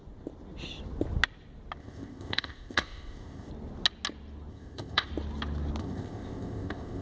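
Wooden fighting sticks striking each other in sparring: about a dozen sharp, irregular clacks, some in quick pairs, the loudest about three and a half seconds in, over a low rumble.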